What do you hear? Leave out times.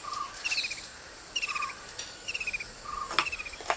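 Steady high insect drone with birds calling.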